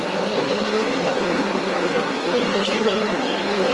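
Honeybees buzzing over an open hive, a steady hum from the colony on the exposed frames, with one light click near the start.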